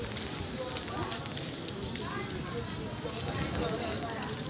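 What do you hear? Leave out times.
Outdoor background of indistinct voices of people talking around, over a low, uneven rumble on the microphone.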